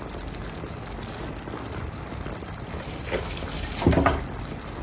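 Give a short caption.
Tomato-and-sardine sauce simmering and sizzling in a pan while handfuls of shredded cabbage are dropped onto it.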